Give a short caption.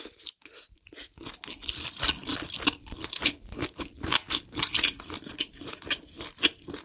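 Close-miked chewing of spicy braised lobster tail meat.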